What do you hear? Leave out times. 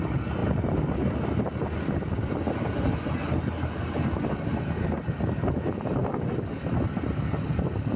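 Motorcycle being ridden at road speed: its engine running steadily, mixed with wind rushing and buffeting over the rider's microphone.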